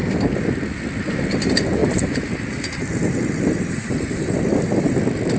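Low, fluctuating outdoor rumble, with a few faint clicks about one and a half seconds in.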